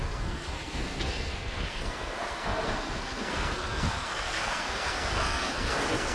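Strong wind buffeting the microphone in a steady rumble, with sea waves surging and breaking against the rocks.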